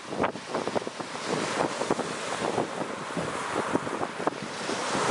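Lake Superior waves breaking and washing over a rocky, pebbly shore, with wind buffeting the microphone.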